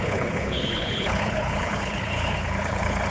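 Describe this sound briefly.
A tractor's diesel engine running steadily at low speed, a deep even hum.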